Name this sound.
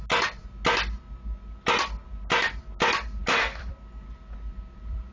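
paintball marker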